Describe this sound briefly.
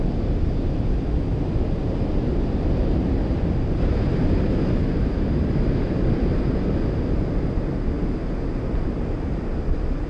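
Wind blowing across the microphone.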